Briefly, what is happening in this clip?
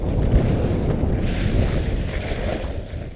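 Skis sliding and scraping over packed snow as the skier runs down a chairlift unload ramp, with wind rushing on the camera microphone.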